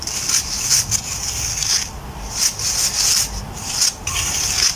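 Fingers stirring a dry flour mixture in a steel bowl: faint, soft swishing rustles, about two a second, as the hand works through the flour and brushes the bowl.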